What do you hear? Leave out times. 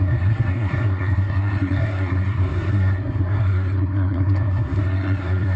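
Triumph Spitfire race car's four-cylinder engine heard from inside the open cockpit, running hard under racing load, its pitch rising as it accelerates and dropping back as it lifts for corners several times.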